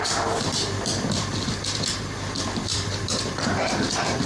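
A puppy's claws ticking and tapping on a wooden floor as it moves about. The light ticks come irregularly, several a second.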